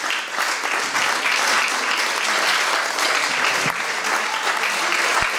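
Audience applauding: a small crowd clapping steadily, with dense hand claps, some of them close by.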